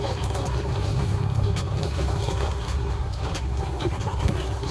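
Vinegar pouring out of a one-gallon jug into a container, over a steady low rumble.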